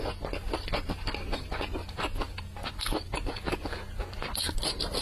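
Close-miked chewing with the mouth closed: a steady run of small wet clicks and crunches, which get louder and crisper near the end.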